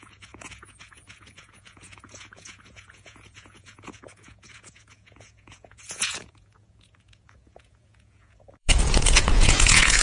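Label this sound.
cat drinking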